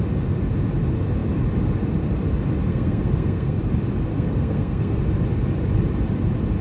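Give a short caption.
Steady cabin noise of an Airbus A320-232 on final approach, heard inside the cabin from a seat beside the wing: an even low rumble of airflow and engines that does not change.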